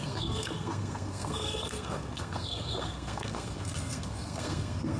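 Mouth sounds of someone eating fried cheese corn nuggets: chewing, with many short wet clicks and smacks, over a low steady hum.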